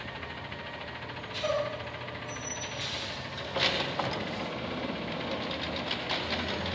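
Automated side-loader garbage truck's diesel engine running steadily as the truck creeps up to a bin, with two short bursts of noise about one and a half and three and a half seconds in.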